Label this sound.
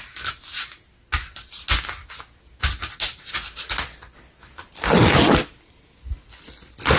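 plastic bag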